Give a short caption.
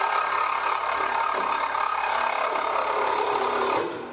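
Cordless reciprocating saw cutting through the metal top of a lift-controller housing to shorten it, running steadily.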